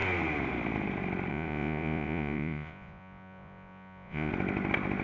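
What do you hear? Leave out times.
Mitsubishi TU26 26 cc two-stroke brush cutter engine revving at full throttle.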